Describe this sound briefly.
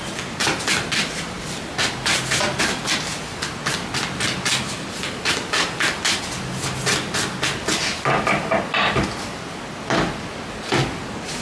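Oracle card deck being shuffled by hand: a run of quick, irregular card clicks and flicks.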